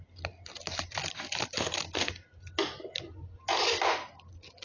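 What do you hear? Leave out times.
Small foil Jolo Chip packet crinkling as it is handled and cut open with scissors: irregular crackles and rustles.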